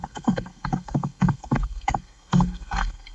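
Typing on a computer keyboard: a run of irregular keystrokes, with a louder keystroke about two and a half seconds in.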